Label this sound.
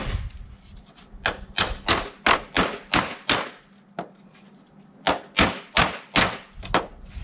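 winch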